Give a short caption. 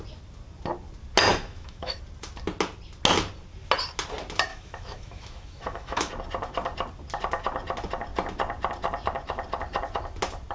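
Dishes, pots and utensils clinking and knocking together in irregular strikes.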